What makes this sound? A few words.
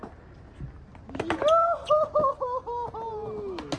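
skateboard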